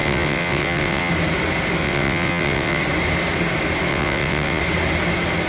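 Steady mechanical hum with hiss and a faint high whine, unchanging throughout.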